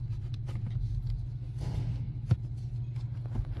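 Steady low hum of the vehicle running, with a few sharp light clicks as plastic HVAC damper parts are handled.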